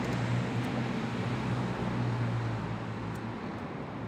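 Steady city traffic noise with a low engine hum from a nearby road vehicle, the hum fading near the end.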